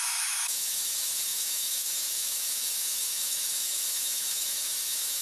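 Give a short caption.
Steady hissing noise with no rhythm or pitch.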